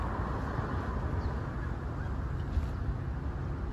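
Road traffic noise at an intersection: a steady wash of car and tyre noise with low rumble, a car passing in the first second.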